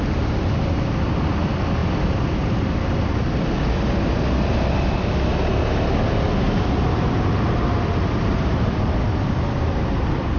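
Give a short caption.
KTM 1290 Super Adventure's V-twin engine running at road speed, its note rising and falling a few times with the throttle, under a heavy rumble of wind and road noise.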